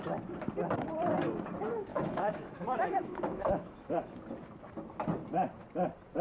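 Indistinct voices talking, with several short calls in the second half.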